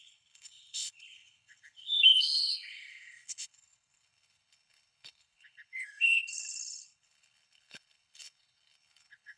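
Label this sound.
bird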